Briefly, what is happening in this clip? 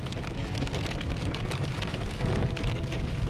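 Rain pattering steadily on a car's windshield and roof, heard from inside the cabin while driving, over a low rumble of the car and wet road.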